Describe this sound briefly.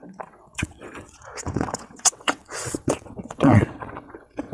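Close-miked chewing and lip-smacking of a person eating stewed buffalo leg meat and rice with their fingers. The sound is made of irregular short clicks and smacks, with a couple of brief low murmurs from the mouth.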